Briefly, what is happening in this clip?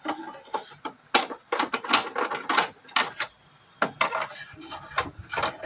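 Irregular clicks, knocks and scrapes of a plastic boombox cabinet being handled, with a screwdriver working at the screws of its back panel.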